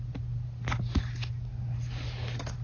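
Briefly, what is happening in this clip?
Handling of a paper CD booklet and a plastic jewel case: pages rustling and light clicks and taps.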